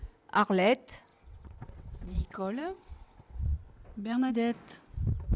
20 avenue Jean Moulin
Espace Multimédia Itinérant